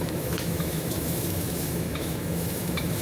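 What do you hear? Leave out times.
Chickpeas with dried chillies, onion and curry leaves sizzling in oil in a wok while a wooden spatula stirs and scrapes them, with scattered clicks of the spatula on the pan.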